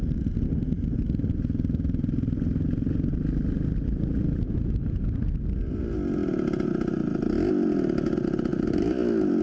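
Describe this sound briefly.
Dirt bike engines on a forest trail.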